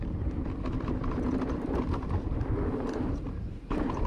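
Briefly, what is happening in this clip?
Riding noise of a Cube Stereo Hybrid 140 electric mountain bike running down a dirt trail: tyres rolling over the dirt and the bike jolting over bumps. It is steady and loud, with a few short dips.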